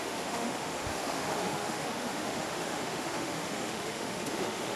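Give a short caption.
Fast, shallow river rushing over rocks and rapids: a steady, unbroken rush of water.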